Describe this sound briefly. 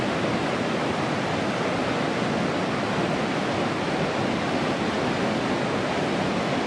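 Whitewater of a small waterfall cascading over rock ledges: a steady rush of falling, splashing water close by.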